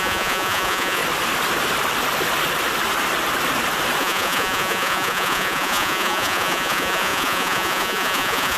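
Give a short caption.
River water flowing steadily, an even, unbroken rush of water.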